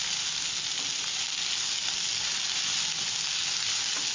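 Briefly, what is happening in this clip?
Sliced onions and green chillies sizzling in hot oil in a nonstick frying pan while a slotted spatula stirs them.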